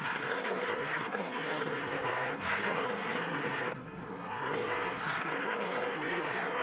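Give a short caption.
Katyusha rocket launcher salvo firing: a continuous dense roar of launching rockets.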